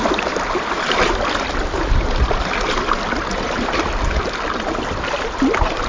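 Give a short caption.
Choppy lake water lapping and splashing at the shoreline, with occasional low rumbles of wind on the microphone.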